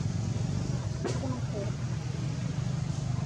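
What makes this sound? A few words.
vehicle engine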